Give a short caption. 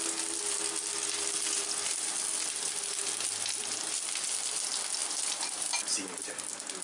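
Egg and Napa cabbage frying in a nonstick pan with a steady sizzle, while a wooden utensil stirs and taps against the pan.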